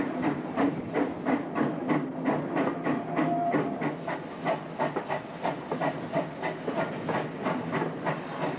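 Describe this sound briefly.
Steam-hauled heritage train on the move, heard from a carriage window.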